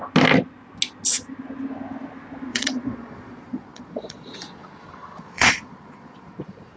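A few sharp knocks and clicks of objects being handled and set down on a table, the loudest about five and a half seconds in.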